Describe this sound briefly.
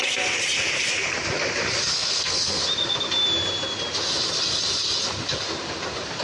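A yoked pair of race bulls drags a wooden beam and a round iron-framed rig around the circular pit. The rig gives a continuous rattling clatter, louder in surges as it swings past, along with hooves on loose dirt.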